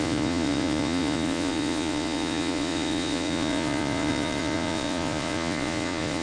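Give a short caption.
Laguna CNC router running, its spindle holding one steady tone over a loud, even rush of air as the head travels over the vacuum table.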